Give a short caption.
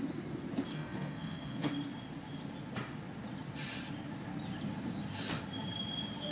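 Diesel railcar running into a station and braking to a stand.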